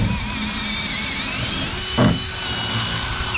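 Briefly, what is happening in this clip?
Cordless drill boring through a steel hinge strap's bolt hole into a wooden door cross member.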